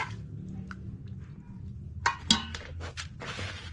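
Food-preparation handling sounds: a steel ladle clinking and knocking against a steel pot and tray, and a brief rustle of dry crumbled bread being worked by hand, over a steady low hum.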